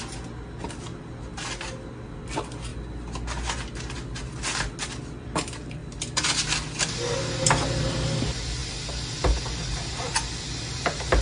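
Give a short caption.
Small clicks and taps of wooden chopsticks as fried seaweed rolls are picked up and set down on parchment paper.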